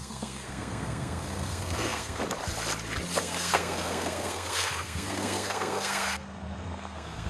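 Bow wave rushing and splashing along the hull of a sailing yacht under way, with wind buffeting the microphone. The splashing is loudest in the middle and the higher hiss cuts off abruptly about six seconds in.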